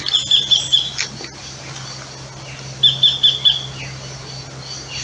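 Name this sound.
bird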